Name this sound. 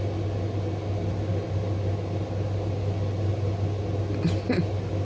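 room tone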